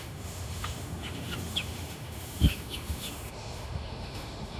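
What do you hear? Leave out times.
Backyard chickens clucking and chirping in short, scattered calls.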